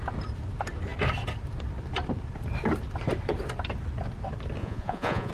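Scattered clicks, knocks and short scrapes of a flat-blade screwdriver working around the edge of a coolant hose to pry it off its fitting on the water pump housing, with a short low falling sound near the end.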